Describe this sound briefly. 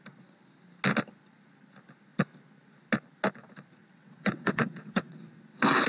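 Computer keyboard keys pressed one at a time as numbers are typed in: soft, irregular key clicks with short pauses between them, about a dozen.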